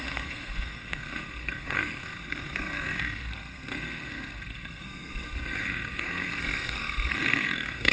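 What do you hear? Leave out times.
Dirt bike engine running under load, its pitch rising and falling as the throttle is worked, with knocks and clatter from the rough ground.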